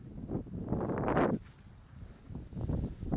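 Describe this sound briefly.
Wind buffeting the camera's microphone in uneven gusts.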